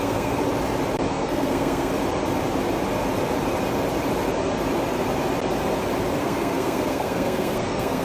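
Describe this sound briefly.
Conveyor belts and sorting machinery running together in a steady mechanical drone, with faint steady hums through it.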